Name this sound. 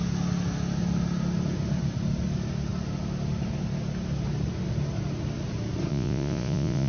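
vehicle engine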